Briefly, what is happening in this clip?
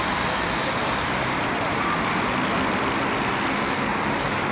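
Steady city traffic noise.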